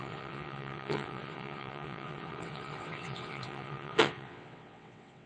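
A steady rushing hum with a light knock about a second in and a sharp, loud knock a little after four seconds. The hum then fades away.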